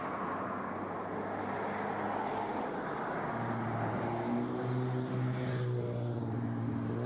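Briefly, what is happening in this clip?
Diesel multiple unit passing at speed: steady rushing wheel and rail noise, with its engine note climbing steadily as it accelerates.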